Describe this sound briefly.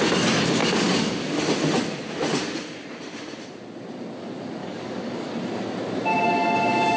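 Freight train of tank wagons hauled by a DD51 diesel locomotive passing close by.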